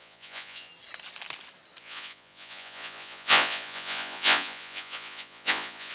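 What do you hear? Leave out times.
Dry leaf litter and brush rustling and crunching underfoot and by hand.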